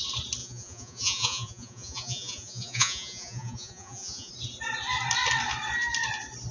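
Tabby cat crunching dry kibble from a plastic bowl: scattered sharp crunches and clicks, the loudest a little past two and a half seconds in. A drawn-out pitched call sounds in the background for about two seconds, starting about four and a half seconds in.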